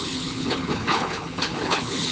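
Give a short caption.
SANY SY215C crawler excavator's diesel engine running steadily under load, with irregular sharp cracks, snaps and knocks as its bucket pushes over and breaks up oil palm trunks and fronds.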